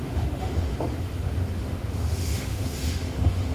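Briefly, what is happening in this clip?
Passenger train coach running slowly on the rails, a steady low rumble heard through an open window.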